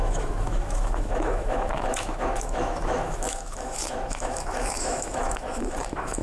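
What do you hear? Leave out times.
Loud, close-up chewing of a mouthful of rice and fried food eaten by hand: many wet mouth clicks and small crunches, over a steady low hum.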